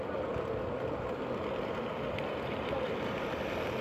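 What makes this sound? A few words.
model train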